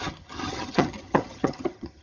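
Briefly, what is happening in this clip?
Cardboard box dividers and a blister-carded action figure scraping and knocking as the card is pulled out of the box.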